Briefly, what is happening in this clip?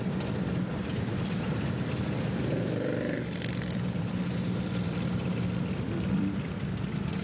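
Motorcycle engines running in slow group traffic: a steady low engine hum from the camera bike and the bikes around it, rising and falling in pitch a couple of times as the pace changes.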